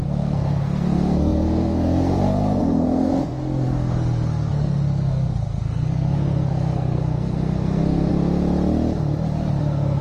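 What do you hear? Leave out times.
KTM motorcycle engine heard from on board while riding, its revs climbing and dropping back several times as it accelerates and changes gear.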